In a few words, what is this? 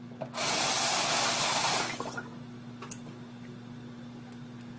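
water tap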